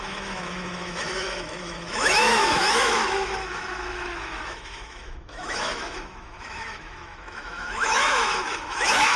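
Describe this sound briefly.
Electric RC short-course truck driving hard on a dirt track: the motor and drivetrain whine swells and falls in repeated bursts of throttle, with tyres scrabbling on loose dirt.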